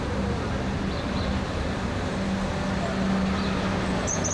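Urban street ambience: a steady rumble of traffic with a low engine hum that swells about halfway through, and a few faint high chirps from birds.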